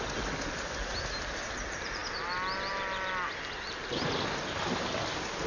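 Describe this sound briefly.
Thunderstorm.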